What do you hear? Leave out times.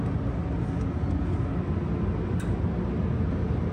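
Workshop machinery running with a steady hum, most likely a bandsaw's motor.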